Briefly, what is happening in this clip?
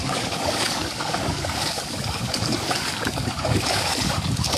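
Water splashing and sloshing around a small wooden outrigger canoe as it is paddled hard, with a few sharp knocks and wind on the microphone.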